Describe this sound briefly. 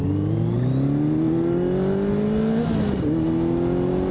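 1985 Yamaha XJ700's inline-four engine pulling under way.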